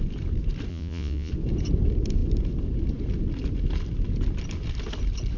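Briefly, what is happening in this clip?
Mountain bike rolling fast down a bumpy dirt and grass trail: a steady low rumble with many quick knocks and rattles as the wheels hit bumps.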